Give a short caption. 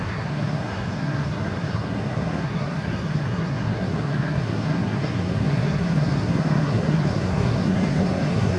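Small engine of a miniature diesel-outline ride-on locomotive running as the train draws near and passes, growing steadily louder.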